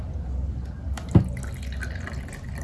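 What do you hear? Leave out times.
A few sharp taps or knocks.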